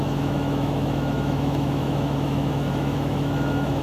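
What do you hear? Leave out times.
Sugarcane harvester's engine running steadily.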